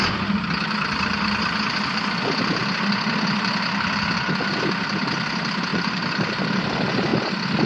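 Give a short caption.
Caterpillar 6.6-litre six-cylinder diesel engine of a 1996 GMC C6500 truck, idling steadily with diesel clatter.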